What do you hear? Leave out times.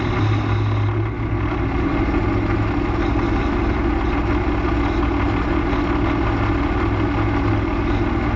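ATV engine running steadily while the quad travels along a gravel road.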